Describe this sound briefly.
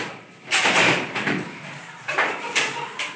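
Table football (baby-foot) in play: the ball and the rods knocking and clacking sharply against the table at irregular intervals.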